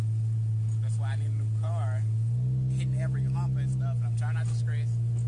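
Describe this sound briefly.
A loud, steady low hum that jumps abruptly to a new pitch a few times.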